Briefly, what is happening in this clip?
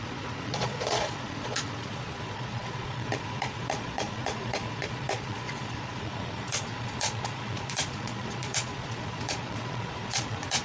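A plastic toy camera's shutter button clicked over and over.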